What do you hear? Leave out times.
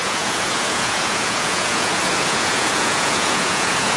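Heavy rain and hail coming down hard, a dense, even hiss with no separate strikes standing out.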